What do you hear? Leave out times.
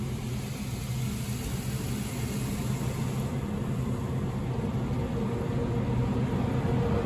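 Tunnel car wash air dryer blowers running, a loud steady rush of air with a hum in it, heard from inside the car.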